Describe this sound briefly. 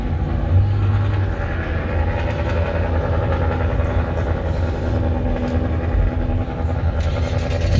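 Car engines running in a parking lot, a steady idling drone.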